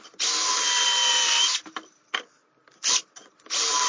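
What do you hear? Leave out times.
Table saw running with a steady whine and hum while timber is crosscut on a sled.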